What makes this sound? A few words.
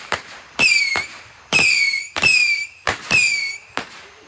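firework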